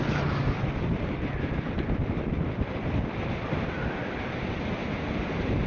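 Steady rushing wind buffeting the microphone of a camera on a bicycle being ridden at speed.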